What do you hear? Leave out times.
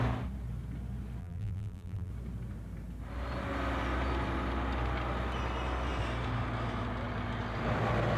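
Massey Ferguson 7715 Dyna VT tractor's six-cylinder diesel engine working steadily under load while ploughing. Its pitch and loudness shift a few times.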